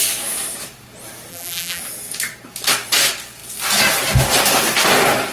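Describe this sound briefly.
PVC drain pipe and fittings being handled and fitted over a gravel bed: scattered plastic knocks and clicks, with a few longer scraping, rattling bursts.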